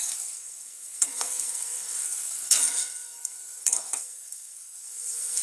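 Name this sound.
frying food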